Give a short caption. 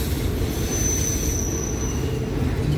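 Freight cars rolling past with a steady low rumble, their wheels giving off long, high, steady squeals that fade in and out, several pitches overlapping.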